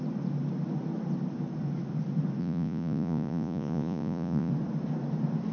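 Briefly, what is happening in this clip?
Outdoor ambience on a calm lake with faint bird chirps, as an angler in a small aluminium boat retrieves a lure.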